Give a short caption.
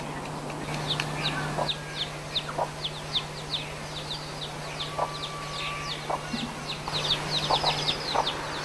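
Chickens calling.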